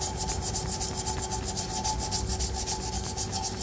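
Green scouring pad scrubbed rapidly back and forth over a tarnished silver tumbler coated in a paste of cleaning powder and lemon juice, in quick, even scraping strokes, several a second, as the tarnish is worked off.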